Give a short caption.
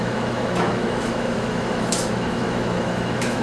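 Steady low mechanical hum with a few fixed tones, unchanging in level.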